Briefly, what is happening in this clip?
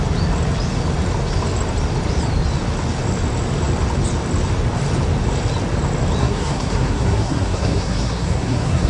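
Outdoor ambience: a steady low rumble with small birds chirping now and then.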